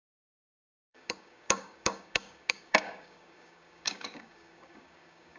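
Mallet blows on parts of an Atlas Craftsman lathe's cast-iron headstock during disassembly, starting about half a second in. Six sharp strikes come about three a second, each with a brief metallic ring, followed a second later by two or three lighter taps.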